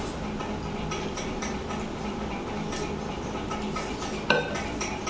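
Stainless steel bowl and plate clinking lightly as curry is tipped from the bowl onto rice, with one sharp metallic clank near the end. A steady low hum runs underneath.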